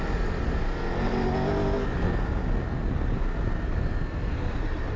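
Triumph Tiger 1200 Rally's three-cylinder engine running as the bike is ridden off-road, its note rising about one and a half seconds in and dropping again, over a constant low rumble.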